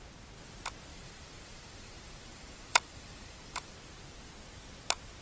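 Five short, sharp clicks at uneven spacing over faint background hiss; the loudest comes about two and a half seconds in.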